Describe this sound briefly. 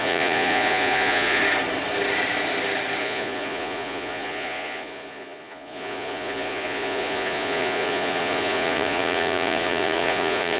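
Small wood lathe running with a steady motor hum while a turning chisel scrapes and cuts the spinning spalted horse chestnut door-knob blank.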